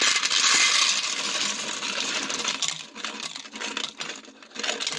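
Moly-coated Sierra copper-jacketed bullets, wet from the moly slurry, poured out of their container into a plastic colander. A dense clattering rush lasts about three seconds, then thins to scattered clinks as the last bullets drop.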